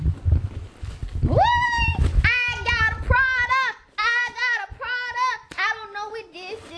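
A high-pitched wordless voice: a rising squeal about one and a half seconds in, then a run of short sung notes that bend up and down. A low rumble of handling noise comes before it.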